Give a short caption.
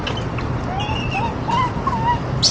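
Scattered high-pitched animal calls.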